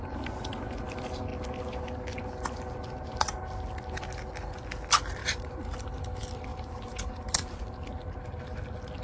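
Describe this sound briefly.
Cats eating, with small sharp clicks of dry kibble being crunched.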